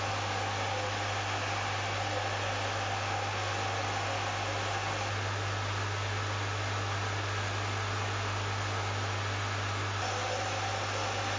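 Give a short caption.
Electric motor and belt-driven cutter spindle of a wheel-cutting setup on a Schaublin 102 lathe, running steadily with a low hum while cutting the teeth of a brass clock wheel.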